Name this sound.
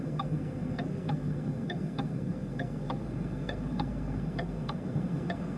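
turn signal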